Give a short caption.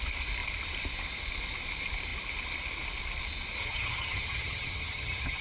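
Shallow stream running over rocks, a steady rushing. Irregular low thumps and splashes from feet wading through the water.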